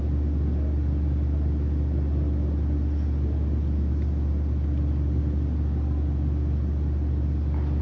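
Steady low hum of a gymnasium's machinery, with a constant faint tone above it and no change in level.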